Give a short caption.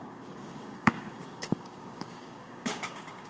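A basketball bouncing: about six separate thumps at uneven spacing.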